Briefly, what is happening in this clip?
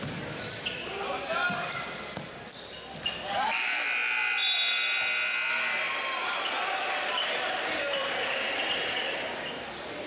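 Live high-school basketball game sounds in a gym: a ball dribbling on the hardwood court, with shouting and talk from players and spectators throughout.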